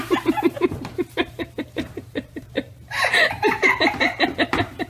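A person laughing hard in a quick run of short ha-ha-ha sounds, about six a second. The laughter grows louder again about three seconds in.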